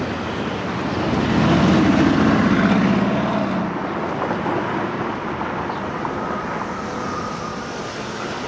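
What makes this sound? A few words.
sports car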